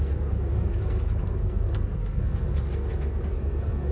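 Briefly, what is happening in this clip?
Steady low rumble aboard a fishing boat at sea, with a few faint knocks and clicks.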